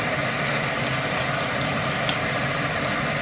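A steady low hum with an even hiss over it, and one faint click about two seconds in.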